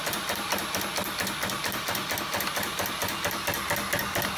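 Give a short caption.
Homemade aluminium crank-and-lever mechanism with flywheels, driven by a battery-powered electric motor, running steadily.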